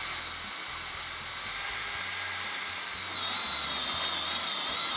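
Makita cordless drill spinning a hole saw over the end of a round wooden leg, using it as a makeshift tenon cutter: a steady high motor whine that starts abruptly and dips slightly in pitch about three seconds in.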